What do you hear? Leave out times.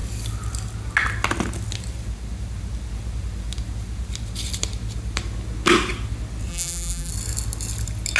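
Small plastic containers and trinkets being handled and opened: a few sharp plastic clicks, and short rattling, crinkling spells as loose sprinkles and glitter are shaken about inside them.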